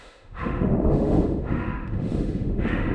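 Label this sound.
dog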